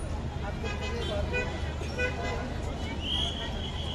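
Busy street ambience: crowd chatter over a steady traffic rumble, with a high steady tone starting about three seconds in.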